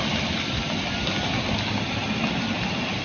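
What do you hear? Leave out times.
A car pulling away slowly on a gravel road shoulder.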